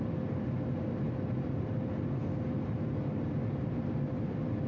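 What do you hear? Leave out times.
Airliner cabin noise in cruise flight: a steady, loud rush of engines and airflow with a constant hum running through it.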